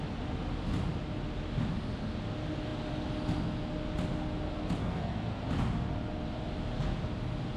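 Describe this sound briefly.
Gym noise: a steady low rumble with a hum that comes and goes, and scattered knocks and clanks throughout.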